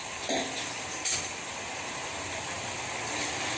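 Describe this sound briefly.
Marinated chicken pieces sizzling steadily as they shallow-fry in sunflower oil in a pan.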